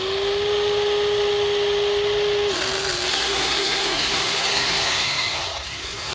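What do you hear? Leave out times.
Electric motors of a Huina radio-controlled toy excavator whining as the boom, arm and bucket move, the pitch stepping up and down with each movement and pausing briefly between them.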